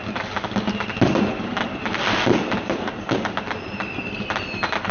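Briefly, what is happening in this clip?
Fireworks display going off: a dense, irregular string of bangs and crackles, with several heavier booms scattered through, over a faint steady high tone.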